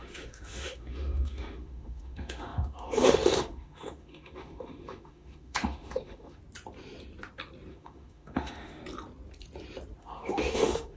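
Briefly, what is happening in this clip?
Metal spoon and fork clinking and scraping in a ceramic soup bowl, with eating sounds from mouthfuls of soup.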